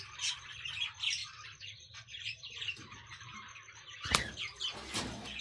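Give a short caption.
Lovebirds chirping, a busy run of short, high calls.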